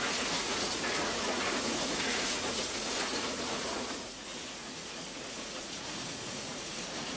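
Steam jets of a steam locomotive's mechanical stoker hissing steadily as they blow coal from the distribution table into the firebox. The hiss drops a little about three and a half seconds in.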